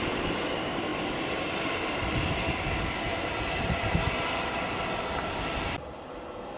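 Jet engines of an Airbus A320-200 at taxi power as the airliner taxis: a steady whine over a rumble, with wind buffeting the microphone. The sound drops off suddenly about five and a half seconds in.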